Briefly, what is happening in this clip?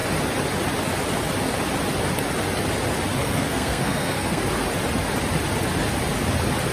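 Heavy rain falling steadily, a dense, even hiss.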